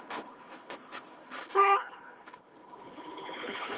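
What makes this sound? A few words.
traffic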